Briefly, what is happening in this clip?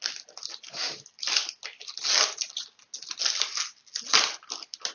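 Foil wrapper of a hockey card pack crinkling and tearing as it is opened, with cards sliding and shuffling in the hands. The sound is a string of irregular short rustles and crackles.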